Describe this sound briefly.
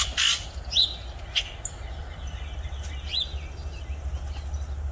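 Wild birds calling and chirping: scattered short, sharp calls.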